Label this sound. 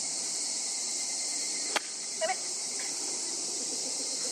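golf club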